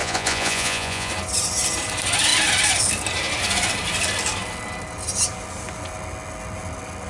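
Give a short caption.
Electric RC rock crawler (Venom Creeper with a 55-turn brushed motor) working its way off a pile of rocks.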